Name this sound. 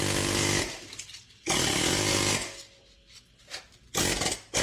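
air chisel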